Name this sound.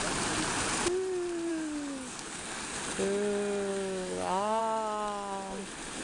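voice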